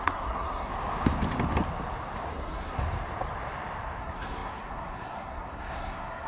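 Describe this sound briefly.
Mountain bike riding a dirt jump line: a steady rush of tyres rolling on packed dirt and wind on the helmet camera.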